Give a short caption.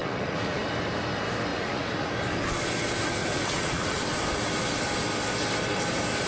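Steady hum and rush of a beverage cooler's refrigeration condensing unit running.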